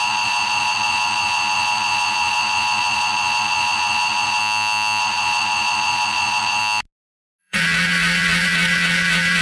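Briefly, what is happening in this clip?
Emergency Alert System tones: three loud bursts of warbling data tones (the SAME header).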